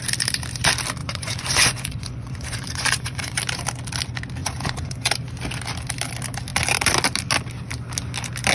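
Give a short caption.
Packaging being torn open and crinkled by hand during an unboxing.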